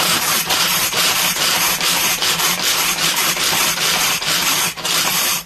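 Manual pull-cord food chopper worked in quick repeated pulls, about two to three a second, each a rasping zip as its blades spin through half a carrot and parsley.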